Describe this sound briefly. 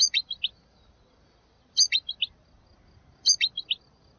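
Marmot whistle calls, the piercing calls marmots give in alarm.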